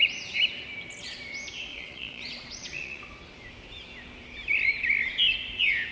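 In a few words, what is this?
cockatiel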